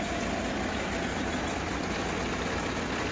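Eicher 333 diesel tractor running steadily under load, driving a thresher through its PTO at about 1200 RPM, with a low, even throb.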